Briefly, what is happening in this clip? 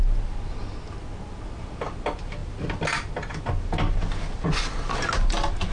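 Irregular clicks and knocks of audio cable plugs and metal chassis being handled while the cables are connected at the back of a cassette deck.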